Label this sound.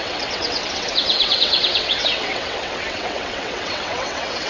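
bird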